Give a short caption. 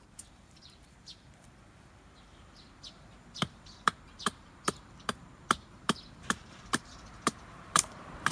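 Small hatchet chopping a short piece of wood stood on end on a log.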